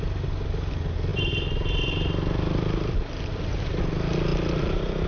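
KTM Duke 200's single-cylinder engine running as the bike rides along at low speed (about 25–30 km/h on the dash), heard from the rider's seat. The engine note dips briefly about halfway through. Two short high beeps come about one and a half seconds in.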